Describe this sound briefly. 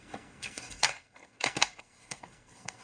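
Handling noise of plastic alarm parts.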